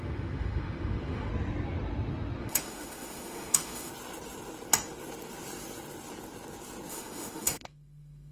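Kitchen sounds: a low rumble, then a utensil clinking sharply against a pan or dish four times over a steady hiss. Near the end it cuts off to a faint room hum.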